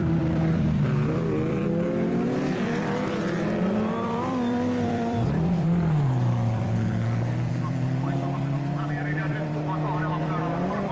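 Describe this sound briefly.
Several jokkis folk-race cars racing on a gravel track, their engines revving up and down through the gears, the pitch repeatedly rising and falling.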